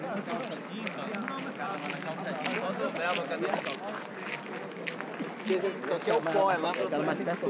København, Denmark - Christiania anarchist disctrict
A short walk into the Christiania district, a free area motivated by anarchism. People discussing, drinking a lot, and buying drugs to sellers.